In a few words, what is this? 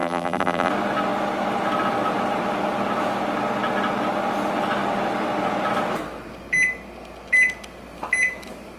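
microwave oven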